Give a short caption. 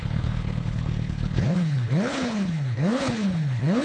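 2015 Suzuki GSX-S1000's inline-four engine idling through its stock exhaust.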